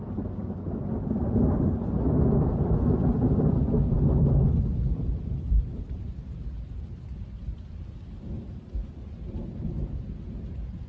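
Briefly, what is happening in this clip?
Rolling thunder.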